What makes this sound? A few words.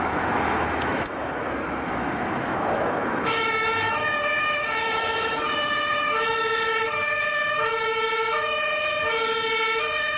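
fire engine siren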